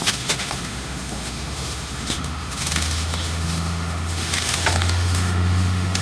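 Lumps of dry cement-sand mix crumbled by gloved hands over a pan of water: gritty crunching with sharp cracks as the lumps break, a few just after the start and more about five seconds in. A low steady hum sits underneath from about three seconds in.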